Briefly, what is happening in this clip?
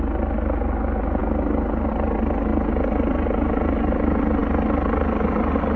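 Helicopter approaching and descending to land.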